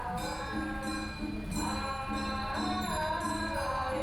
中山區集英里, Taipei City - Sitting intersection
Sitting intersection, Temple chanting voices, Traffic Sound
Sony PCM D50+ Soundman OKM II
Taipei City, Taiwan